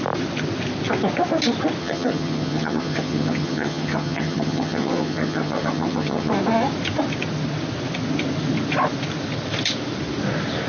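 Hens quietly clucking while they peck feed from a hanging feeder's pan, with many short pecking clicks. Two sharper clicks stand out, one about two seconds in and one near the end.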